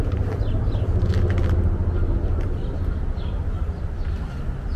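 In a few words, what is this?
birds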